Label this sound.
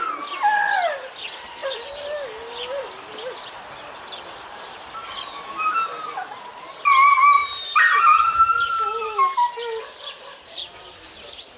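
dog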